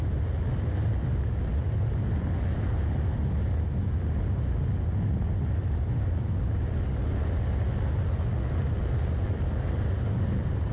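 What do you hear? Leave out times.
Honda VFR800F sport-tourer's V4 running at a steady freeway cruise of around 180 km/h, buried in heavy wind rush over the microphone.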